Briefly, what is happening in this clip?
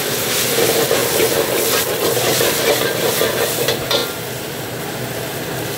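Shredded vegetables sizzling in a hot wok as a ladle stirs and tosses them, with occasional sharp clicks of the ladle against the metal.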